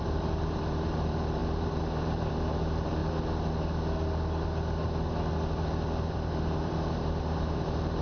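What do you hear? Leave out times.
Single-engine Cessna's piston engine and propeller droning steadily in level flight, heard from inside the cabin.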